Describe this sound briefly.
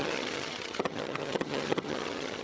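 Aerial fireworks display: a dense, continuous barrage of shell bursts.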